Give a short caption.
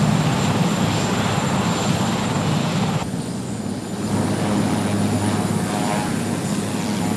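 Marine One, a Sikorsky VH-3 Sea King helicopter, running on the ground with its rotors turning: steady rotor noise under a high, even turbine whine.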